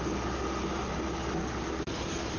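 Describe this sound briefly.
Passenger boat's engine running steadily under way, a low hum under a loud, even rush of wind and water.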